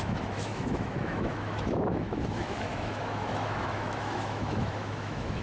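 Wind rumbling on a phone microphone over a steady traffic and engine hum, with a few small handling clicks.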